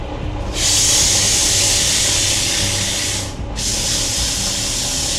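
Sandpaper pressed against a wooden mallet head spinning on a wood lathe, giving a loud, even hiss in two long passes with a short break near the middle.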